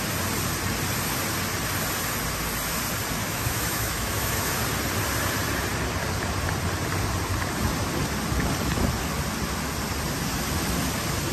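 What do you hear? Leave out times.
Steady rush of water spray inside a MacNeil tunnel car wash, with the cloth wraparound brushes spinning against a vehicle as it passes through.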